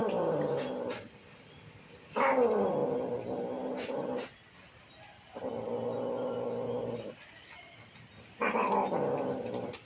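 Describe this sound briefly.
Domestic cats caterwauling in a mating encounter over a female in heat: five long, drawn-out yowls with short pauses between them, several starting high and sliding down in pitch.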